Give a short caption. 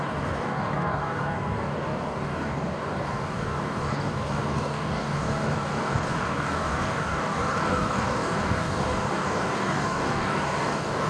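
John Deere 6615 tractor's 6.8-litre six-cylinder turbo diesel running steadily as the tractor drives by at low speed.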